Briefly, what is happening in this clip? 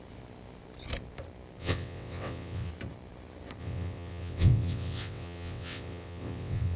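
Upholstery scissors and a steel angle pick being worked and handled over jute carpet padding: scattered sharp metal clicks.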